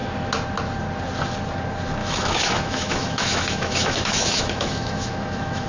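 A small sheet of paper being handled and set on a weighing scale: a few light clicks and two brief rustles over a steady faint hum.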